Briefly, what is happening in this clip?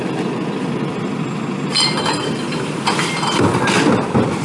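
Recyclables crashing and clinking as blue carts are tipped into the hopper of a CNG-powered Mack/McNeilus rear-loader garbage truck, with glass clinking and many sharp knocks. The truck runs steadily underneath.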